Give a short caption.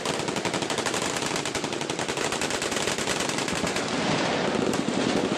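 Many machine guns firing full-auto together from a firing line, their overlapping bursts running into one continuous barrage of gunfire.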